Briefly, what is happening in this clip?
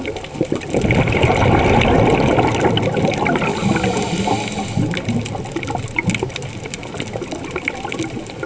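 Scuba diver breathing through a regulator underwater: a short hiss on each inhalation.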